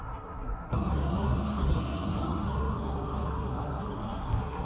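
A steady, loud mechanical drone, like a motor running at constant speed, with a rushing noise over it. It starts suddenly about a second in and holds level without rising or falling.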